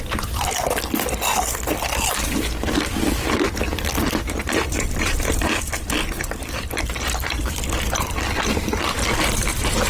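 Close-miked chewing and biting of crispy fried curly fries and breaded fried balls, with irregular sharp crunches, the loudest a little under three and a half seconds in, over a steady low hum.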